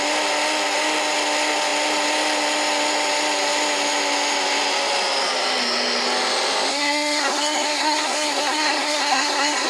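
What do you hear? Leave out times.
Countertop blender running at high speed, puréeing boiled mushrooms.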